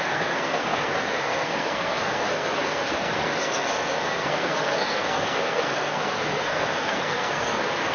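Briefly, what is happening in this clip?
Shallow mountain stream running over stones: a steady rush of water, with a few faint high chirps now and then.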